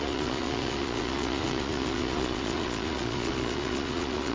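Rotorway Exec 162F kit helicopter running on the ground with its main rotor turning: a steady engine hum with a fast, even beat from the rotor.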